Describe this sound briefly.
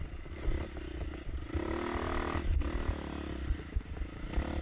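Dirt bike engine under hard riding, revving up and falling back many times as the throttle is worked. A heavy low rumble of wind and bumps hits the camera microphone throughout.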